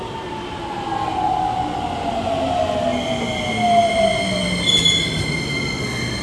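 Keikyu electric train's traction motors whining steadily down in pitch as it brakes. A high steady squeal of wheels or brakes joins about two and a half seconds in.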